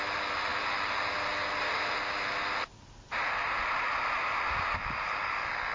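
DEGEN DE1103 shortwave receiver giving steady static hiss overlaid with a buzzing hum of stacked tones: the wideband buzz the uploader finds all over the band and wonders may be HAARP. About halfway through the audio mutes for half a second as the radio is retuned and switched to SSB, then the hiss returns with a fainter whine.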